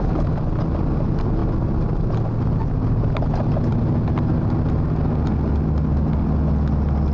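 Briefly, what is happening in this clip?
Truck engine running under way, with clattering cab rattles over a steady drone.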